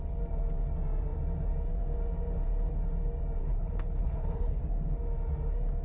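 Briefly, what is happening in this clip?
Caterpillar 299D2 compact track loader running steadily as it drives across a corn stubble field, heard from the operator's seat: a low engine rumble with a steady whine over it, and a few sharp clicks scattered through.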